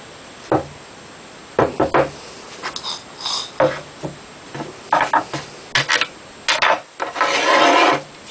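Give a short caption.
Steel shotgun action and tools handled on a wooden workbench: a string of sharp knocks and clicks.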